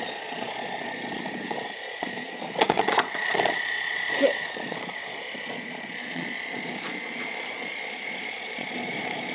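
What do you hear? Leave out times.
Light-up toy spinning top spinning on carpet, giving a steady high whirring tone.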